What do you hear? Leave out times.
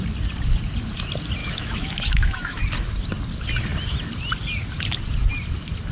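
Shallow water splashing and sloshing irregularly as a person wades and works his hands through a flooded field, over a steady low rumble of wind on the microphone.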